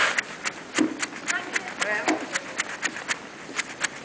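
Footsteps crunching on packed snow: short, sharp, irregular clicks several a second, with faint indistinct voices near the middle.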